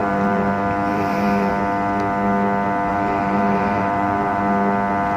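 Compression testing machine running with a steady hum as it loads a mortar prism half at a constant rate of 2.4 kN per second; the load is still rising and the specimen has not yet cracked.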